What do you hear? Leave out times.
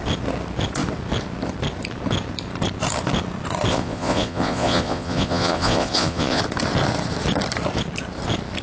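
Close-miked chewing of crunchy caramel popcorn and pretzel pieces: irregular crisp crunches and mouth sounds throughout.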